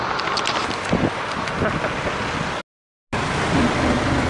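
Street traffic noise with a few short clicks, cut off by a half-second dropout, then a jeepney's engine running with road noise, heard from inside the open passenger cabin.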